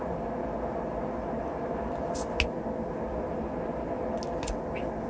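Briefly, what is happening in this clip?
Steady workshop hum with faint held tones.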